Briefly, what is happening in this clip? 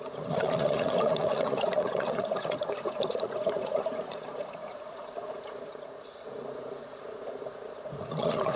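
Scuba diver breathing through a regulator underwater: a thin hiss of each inhalation.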